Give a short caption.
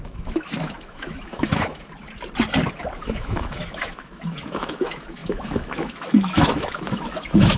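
Small lake waves lapping and splashing irregularly against the shore and a wooden dock.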